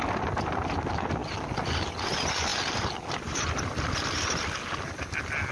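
Strong wind buffeting the microphone in a continuous low rumble, with small waves breaking and washing onto a muddy shore.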